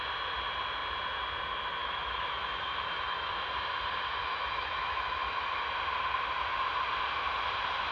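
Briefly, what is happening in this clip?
Antonov An-124-100's four Progress D-18T turbofans whining steadily at low thrust as the freighter taxis, with a few steady high tones over a broad rush.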